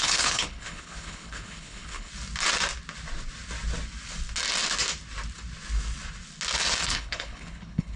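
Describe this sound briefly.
Plastic bubble wrap rustling and crinkling in about four short bursts as it is pulled and unwrapped.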